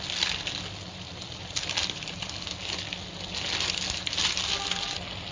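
Spiced chicken pieces and chicken mince sizzling in a steel kadai, a steady crackling hiss. A few short scrapes and clicks of a metal slotted spoon against the pan are scattered through it.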